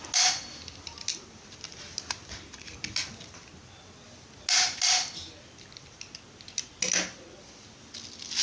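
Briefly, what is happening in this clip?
Sharp plastic clicks and snaps from a toy double-barrel airsoft gun being handled and broken open, several in quick pairs.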